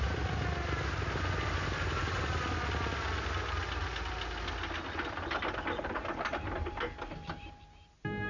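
A Catalina flying boat's radial engines spinning down after shutdown: a low hum with a whine that falls steadily in pitch, then a run of slowing clicks and knocks that fade out as the propellers come to a stop.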